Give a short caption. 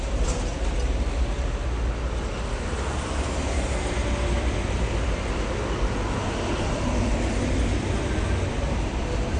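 Heavy highway traffic: trucks and buses passing close by, with a steady low rumble of diesel engines and tyre noise.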